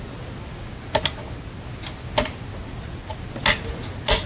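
About five light, irregular clicks of a small metal straight edge, used as a fret rocker, set down and shifted across the metal frets of a guitar neck to check that the frets are level. The loudest click comes near the end.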